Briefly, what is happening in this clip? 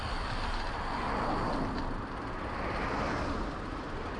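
Cars passing on a road heard from a moving bicycle, over a constant low wind rumble on the microphone.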